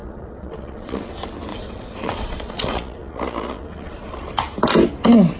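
Someone biting and chewing hard chunks of toasted crunch starch: quieter crackling crunches at first, then several loud, sharp crunches close together about five seconds in.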